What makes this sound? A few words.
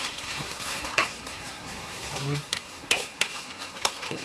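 spatula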